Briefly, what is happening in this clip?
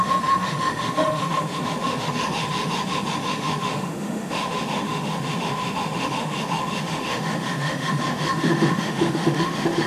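Quick, even back-and-forth rubbing strokes of hand abrading on the metal trigger guard of a Kibler SMR flintlock rifle kit, dressing out fine file marks. A faint steady hum runs underneath.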